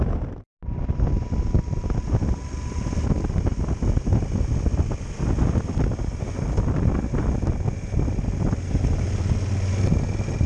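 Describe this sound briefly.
Motorcycle riding along at road speed, its engine under heavy wind buffeting on the microphone.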